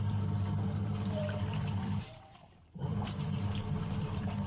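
Top-loading washing machine agitating a load of laundry: a low motor hum with soapy water sloshing. It runs in strokes, stopping briefly a little after two seconds in, then starting again.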